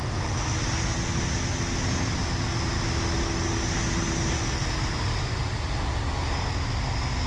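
Wind rushing over the onboard camera of an FPV flying wing in a fast, low pass, with a steady hum from its electric motor and propeller under the rush.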